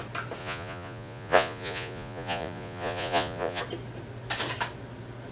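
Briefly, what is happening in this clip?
Scattered metallic clinks and knocks of hand tools, sockets being swapped and tried on a bolt, with several sharper clacks among lighter clicks.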